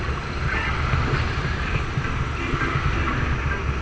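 Wind rumbling on the microphone of a camera mounted on a moving bicycle, with road and traffic noise underneath.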